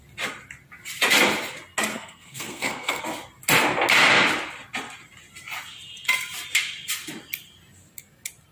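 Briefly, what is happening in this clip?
Corded electric drill working at a joint of a metal frame channel. Handling knocks and clicks come first.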